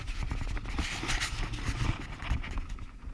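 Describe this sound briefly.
Sea surf breaking and washing over the rocks.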